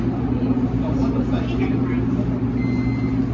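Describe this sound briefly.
Café ambience: a steady low hum with the murmur of other people talking in the background.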